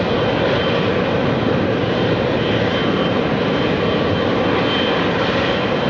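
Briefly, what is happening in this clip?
Jet airliner engines running at low power while airliners move on the ground.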